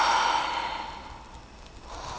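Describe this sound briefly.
A woman's slow, steady breathing, close to the microphone.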